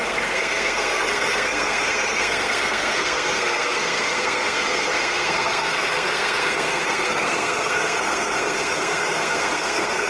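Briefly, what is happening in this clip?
Bridgeport milling machine running steadily as a half-inch end mill cuts a keyway along a shaft, with oil in the groove: the spindle hums and the cutter chews through the metal evenly, with no pauses.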